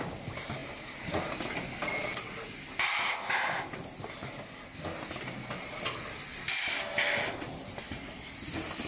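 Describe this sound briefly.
ST-400A silkscreen gluing box assembly machine running steadily.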